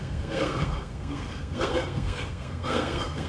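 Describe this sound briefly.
A man breathing hard while exercising.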